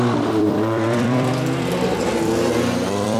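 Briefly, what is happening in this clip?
Lancia Rally 037's supercharged four-cylinder engine revved hard over and over, its pitch rising and falling in quick repeated sweeps.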